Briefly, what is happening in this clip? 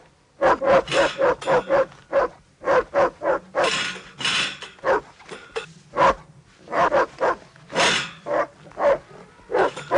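White German Shepherd barking and snarling in rapid volleys with short pauses: the aggressive barking of an attack-trained dog lunging at the bars of its cage.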